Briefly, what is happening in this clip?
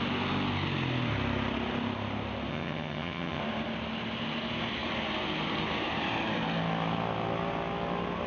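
Vehicle engines rising and falling in pitch over a steady hiss of rain and tyres on a wet road.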